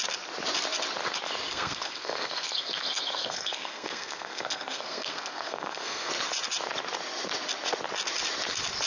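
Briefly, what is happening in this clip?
Footsteps walking along a cracked, weed-grown asphalt track, with small birds chirping in the trees a few times and a couple of low thumps.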